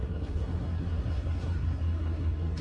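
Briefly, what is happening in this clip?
Steady low drone of an idling vehicle engine.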